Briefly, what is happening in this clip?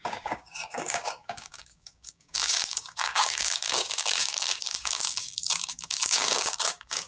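Foil booster-pack wrapper being torn open and crinkled.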